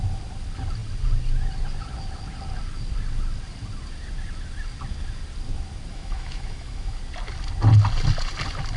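Low rumble of water around a kayak on open water, with a hooked trout splashing at the surface about seven and a half seconds in as it is reeled up to the kayak.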